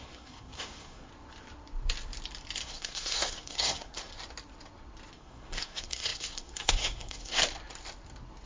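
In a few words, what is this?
card pack wrapper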